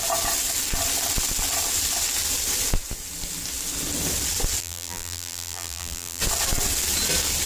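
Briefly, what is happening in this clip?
Chopped onion frying in hot oil in a nonstick pan, with a steady sizzle as it is stirred with a silicone spatula.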